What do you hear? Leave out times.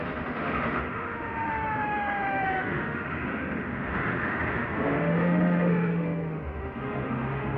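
Archival World War II battlefield recording of a tank battle: bursts of machine-gun fire and gunshots over a dense, continuous rumble.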